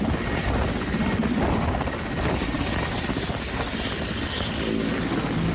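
Ghana Air Force Mil Mi-17 helicopter running on the ground with its main rotor turning: a steady turbine whine under the beat of the rotor blades.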